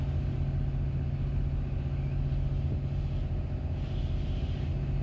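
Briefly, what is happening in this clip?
Boat engine running steadily at constant speed, a low drone over a rough rumble.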